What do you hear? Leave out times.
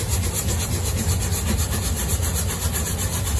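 A dye-soaked cloth pad rubbed over the wooden top of an acoustic guitar: a continuous scrubbing swish as brown dye is worked in for a sunburst.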